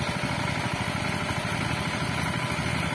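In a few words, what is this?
power tiller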